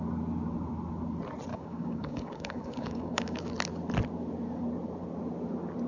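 Crackling clicks and crunches from a handheld phone being moved, scattered through the middle, over a steady low hum.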